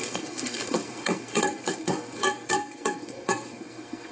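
A cooking pot of boiled shrimp and hot water being dumped out into a kitchen sink. About a second in, a quick run of about ten sharp clattering knocks follows, lasting a couple of seconds.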